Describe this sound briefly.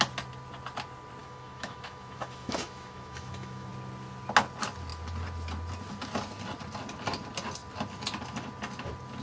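Scattered small clicks and taps of hands fitting a battery-management cell board and its wire onto a lithium cell's terminal.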